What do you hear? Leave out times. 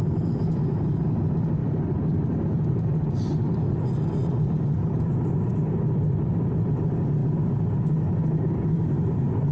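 Steady, loud low roar of an Airbus A350 airliner in cruise, heard inside the passenger cabin: engine and airflow noise.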